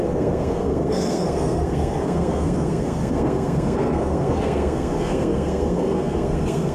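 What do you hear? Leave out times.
Moscow metro 81-775/776/777 train running through the tunnel, heard inside the car at the gangway door: a steady low rumble with brief high squeals now and then.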